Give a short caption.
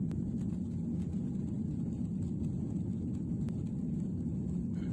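Steady low rumble inside a jet airliner's cabin as the plane rolls along the ground, its engines running at an even setting with a faint high whine above the rumble.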